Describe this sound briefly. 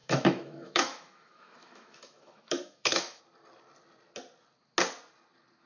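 Fingerboard (miniature finger skateboard) clacking on a wooden tabletop and a metal box ledge: sharp, irregular clicks as the board pops, flips and lands, with short stretches of small wheels rolling between them.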